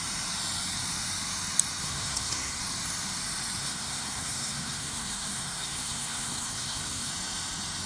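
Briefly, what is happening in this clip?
Dental suction hissing steadily, with a few sharp clicks of metal suturing instruments (needle holder) against each other during stitching.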